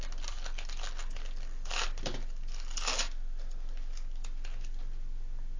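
Foil wrapper of a baseball card pack crinkling and tearing as it is ripped open, with two louder rips a little over one and a half seconds in and about a second later, then quieter handling of the cards.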